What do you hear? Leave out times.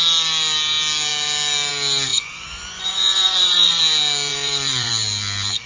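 Dremel rotary tool with a cut-off wheel cutting through a small part. The motor's whine sags in pitch each time the wheel bites and climbs back as it is eased off, with a gritty grinding hiss over it, over and over.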